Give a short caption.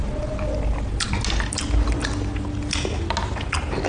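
Close-miked chewing of juicy citrus fruit.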